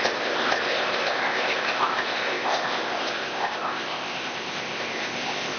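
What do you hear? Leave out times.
Bottle filling and capping line for edible oil running: a steady mechanical clatter of conveyors and empty plastic bottles, with occasional sharper clanks.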